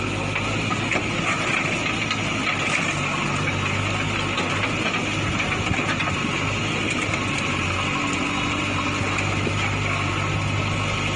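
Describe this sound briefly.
JCB backhoe loader's diesel engine running steadily under load as its arm crushes an SUV, with scattered short crunches and knocks of metal.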